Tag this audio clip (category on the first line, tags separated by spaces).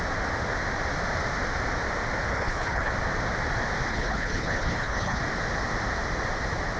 Soundscapes > Nature
field-recording nature soundscape phenological-recording alice-holt-forest meadow natural-soundscape raspberry-pi